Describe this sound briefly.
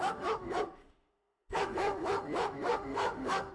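A dog barking in quick runs of about eight barks, three runs in a row with short silent gaps between them.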